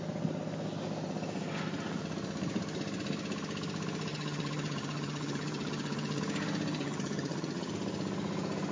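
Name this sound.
boat engine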